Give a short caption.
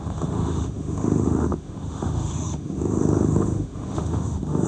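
Domestic cat purring steadily.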